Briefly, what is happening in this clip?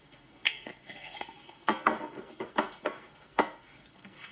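Spice bottles and shakers clinking and knocking as they are handled.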